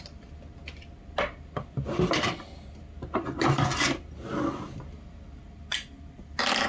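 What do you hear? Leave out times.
Stiff clear plastic blister packaging being handled and prised apart: irregular clicks, taps and short crackling rustles of the plastic.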